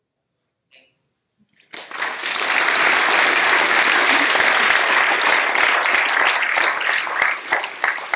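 Audience applauding: near silence at first, then clapping starts suddenly about one and a half seconds in, holds steady, and thins into scattered claps near the end.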